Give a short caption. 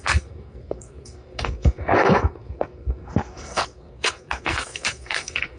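Hands handling small plastic tools and their case: irregular clicks, taps and rustles.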